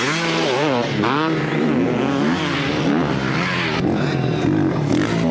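Off-road racing motorcycle engines revving up and down over and over, with more than one bike audible at once as they accelerate and ease off over the dirt track.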